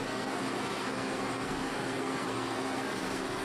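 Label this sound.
fan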